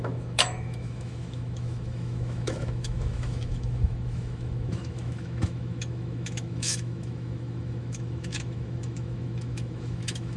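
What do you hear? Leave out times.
Scattered metallic clicks and clinks of hand tools, including a socket wrench, being handled on the Gator's frame and engine parts, over a steady low hum.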